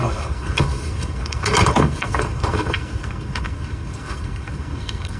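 Short clicks and knocks of ignition wires and plastic parts being handled and seated by gloved hands around the distributor, with a quick cluster of louder knocks about two seconds in.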